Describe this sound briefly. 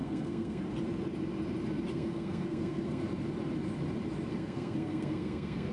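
Boeing 737-800 cabin noise during taxi: the CFM56 engines at idle, heard from inside the cabin together with the air-conditioning rush, a steady low drone.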